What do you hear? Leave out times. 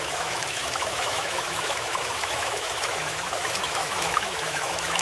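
Running water of a stream, steady and even throughout.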